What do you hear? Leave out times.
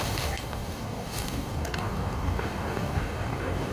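Open fire burning a heap of terry cloth on a bed of ash.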